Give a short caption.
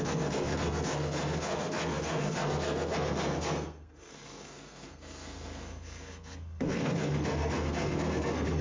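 Stanley Surform rasp filing along the cut edge of a cedar-strip and fiberglass kayak deck in quick back-and-forth strokes, smoothing and squaring the freshly cut cockpit opening.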